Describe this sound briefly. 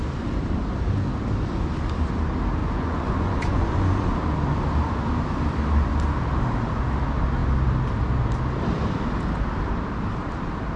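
Road traffic.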